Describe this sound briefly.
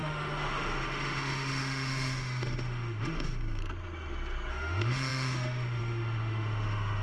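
Yamaha sport bike's inline-four engine slowing on the overrun.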